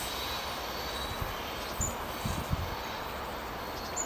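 A freight train's open wagons roll away into the distance with a steady rumble from the wheels on the rails. A few low knocks come about two to three seconds in.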